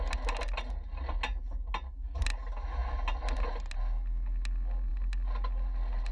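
Off-road vehicle crawling over a rocky trail. Through the first half there are rapid clicks, knocks and rattles as it jolts over rocks, all over a deep rumble. From about three and a half seconds in, a steady low engine drone takes over.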